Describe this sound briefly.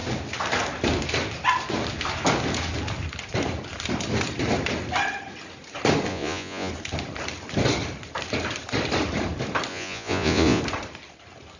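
A hailstorm: hailstones pelting down densely onto wet ground and hard surfaces, a continuous clatter of thuds and taps.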